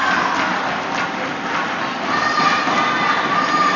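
Indoor badminton hall ambience between rallies: a steady crowd murmur with faint voices. About halfway, a steady high tone comes in.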